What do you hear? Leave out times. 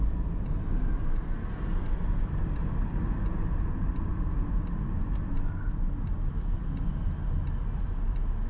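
Car cabin noise of engine and tyres while driving.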